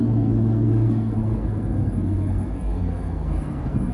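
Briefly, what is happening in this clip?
Street traffic.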